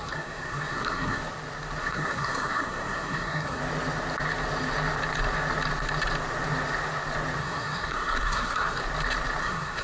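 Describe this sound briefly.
Cube Stereo Hybrid 160 HPC SL electric mountain bike riding fast down a dirt forest singletrack: a steady rush of tyre and rolling noise with chain and frame rattle. Sharp knocks come from bumps in the trail.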